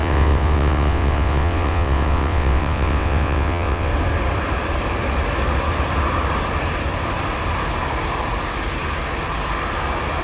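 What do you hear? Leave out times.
Airbus A330 twin jet engines at takeoff power during the takeoff roll.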